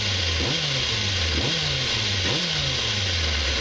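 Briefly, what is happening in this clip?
1994 Kawasaki ZXR 400's 398 cc inline-four engine running at idle, with the throttle blipped several times.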